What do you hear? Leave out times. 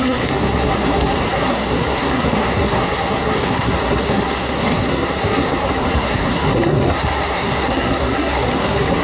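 Heavy diesel earthmoving machinery at work: a bulldozer and dump trucks rumbling under load.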